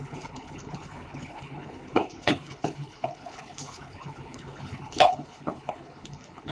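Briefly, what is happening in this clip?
Tamarind broth with drumstick pieces bubbling in a steel pot on a stove, heated on a high flame, over a steady low hum. A few sharp pops stand out.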